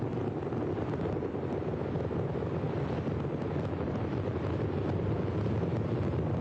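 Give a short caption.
Steady, loud rushing noise of the command module's reentry through the atmosphere, laid over the film of the glowing window.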